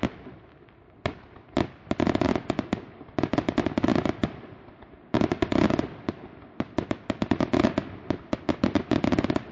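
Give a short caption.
Aerial fireworks bursting in rapid clusters of sharp cracks, coming in waves with short lulls.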